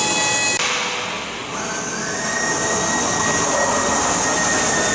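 A power tool running with a steady high whine and hiss; its tone changes about half a second in, and a new steady whine sets in about one and a half seconds in.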